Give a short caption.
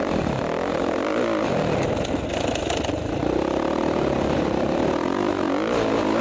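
KTM 450 XC-F four-stroke single-cylinder dirt bike engine running under hard riding, revving up and down with the throttle and dropping off briefly a few times as the rider shuts off and gets back on the gas.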